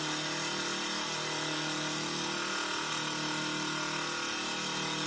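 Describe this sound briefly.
Double-spindle CNC wood lathe running, its cutters turning two wooden balusters. Steady machine noise.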